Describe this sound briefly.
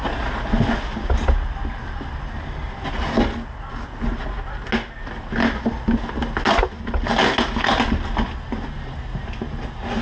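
A cardboard shipping box being torn open by hand and its flaps and packing pulled back.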